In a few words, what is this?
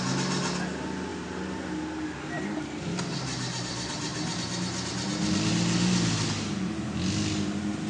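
car engine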